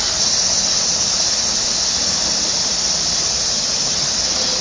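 Chorus of cicadas: a steady, high-pitched, hiss-like drone that does not change.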